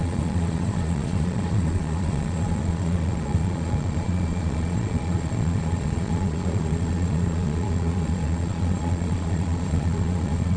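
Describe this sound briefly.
Floatplane engine and propeller running steadily at low power, heard from inside the cabin as the plane taxis on the water: a loud, even drone with a thin steady high whine over it.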